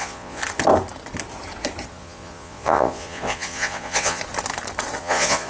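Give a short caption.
Crinkling and rustling of a Shopkins blind bag and its folded paper collector's guide being handled and unfolded, in many short crackles.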